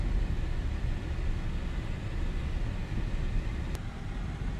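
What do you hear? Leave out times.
Steady low rumble of a Honda car driving, heard from inside the cabin.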